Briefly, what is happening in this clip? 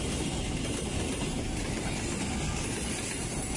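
Freight train of container flatcars rolling past close by, a steady loud rumble of wheels on the rails.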